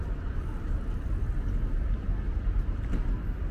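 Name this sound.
traffic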